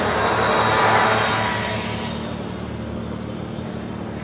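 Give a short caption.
Steady low engine hum.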